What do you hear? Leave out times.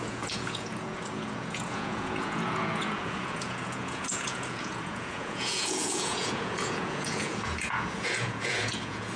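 Eating at a table: chopsticks clicking against plates and bowls, with mouth noises of chewing and a few louder clatters.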